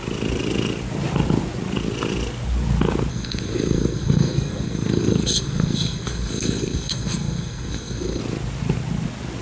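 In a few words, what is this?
cat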